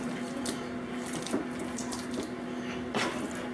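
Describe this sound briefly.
A spoon scooping a thick, wet chicken-and-noodle casserole mixture out of a mixing bowl and pressing it into a casserole dish: soft squishes and scrapes with a few sharp taps of the spoon on the dishes. A steady low hum runs underneath.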